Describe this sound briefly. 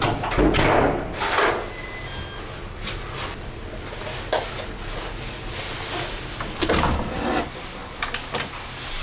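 An interior door handled and opened.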